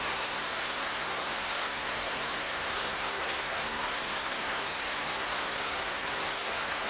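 Steady rain falling: a soft, even hiss with faint scattered drop ticks.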